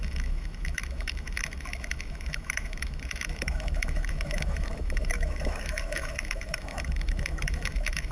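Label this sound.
water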